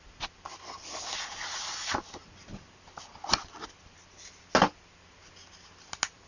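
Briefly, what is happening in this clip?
A pen gift box being handled and opened.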